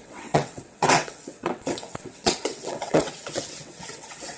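Cardboard shipping box being cut open with a folding pocket knife and handled: a busy, irregular run of scrapes, clicks and knocks.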